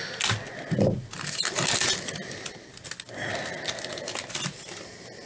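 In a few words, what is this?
card pack wrapper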